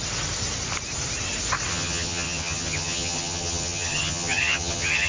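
Steady, high-pitched insect chorus, with short bird-like chirps that come more often in the last couple of seconds.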